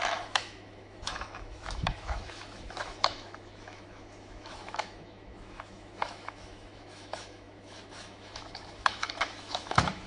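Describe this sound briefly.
Gloved hands handling a battery-powered plastic toy train: irregular plastic clicks, taps and short rustles as the battery cover comes off and AA batteries are fitted into the compartment.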